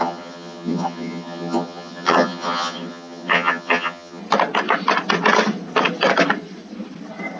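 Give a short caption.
Typing on a computer keyboard: irregular runs of key clicks with short pauses between them.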